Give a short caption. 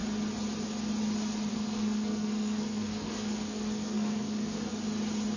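Gravity-fed spray gun hissing as clear-coat lacquer is sprayed onto a car bonnet.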